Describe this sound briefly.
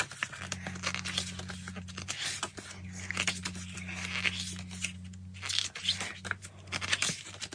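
Pages of a glossy K-pop album photo book being turned by hand one after another, each turn a short paper rustle.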